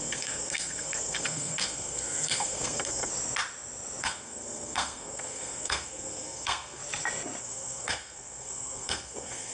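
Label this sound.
hammer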